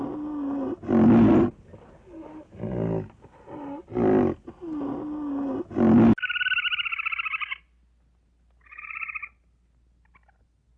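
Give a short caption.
A string of different animal calls.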